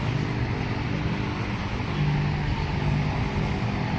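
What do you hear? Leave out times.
Steady low rumble of outdoor background noise.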